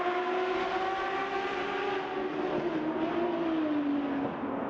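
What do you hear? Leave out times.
Renault Clio 2 RS's naturally aspirated four-cylinder engine accelerating hard uphill, its pitch rising through the gears.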